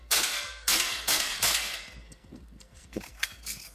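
Rifle shots from an AR-57 upper (5.7×28 mm) mounted on a 3D-printed lower receiver being test-fired: four shots in quick succession in the first two seconds, each trailing off.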